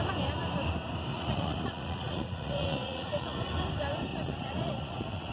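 A woman talking in Spanish over a steady low rumble.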